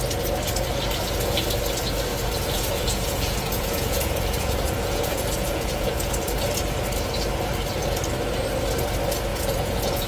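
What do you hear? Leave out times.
Gas wok burner running with a steady rumble under a steel wok.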